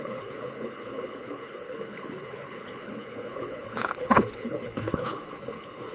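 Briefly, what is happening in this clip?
Scuba regulator breathing heard underwater.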